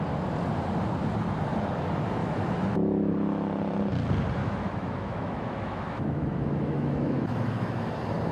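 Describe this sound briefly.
Road traffic.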